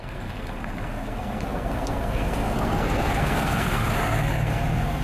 Sound effects > Vehicles
A bus passes by
bus-stop, bus, Passing